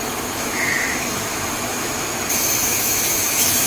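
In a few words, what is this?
pouring water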